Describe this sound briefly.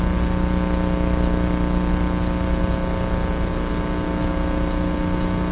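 Steady electrical hum with a faint hiss and nothing else: the empty soundtrack of a transfer of silent archival film.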